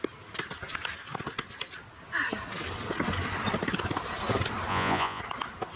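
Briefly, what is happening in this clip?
Small sledgehammer striking a perforated steel stake being driven into the ground.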